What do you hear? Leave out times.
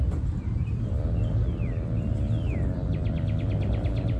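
Outdoor garden ambience.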